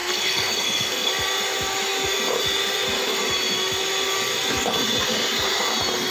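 Electric hand mixer running steadily at one speed, its beaters turning through frosting in a stainless steel pot, with a constant motor hum.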